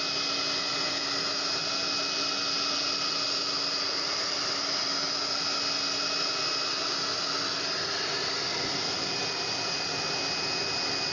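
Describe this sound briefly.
Tecnoelétrica Fórmula 6000 Turbo hair dryer running steadily, a high motor whine over the rush of air, with its fan no longer rubbing on the housing.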